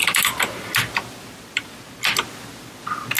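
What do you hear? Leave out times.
Typing on a computer keyboard: quick runs of keystroke clicks in a few bursts, with short pauses between them.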